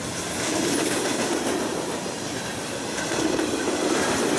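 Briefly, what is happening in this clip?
Canadian National diesel freight locomotive's air horn sounding a long-long-short-long pattern, the grade-crossing warning, over the engine's low rumble.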